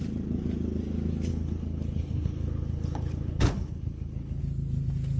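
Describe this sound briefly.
Suzuki Sidekick's four-cylinder engine idling steadily.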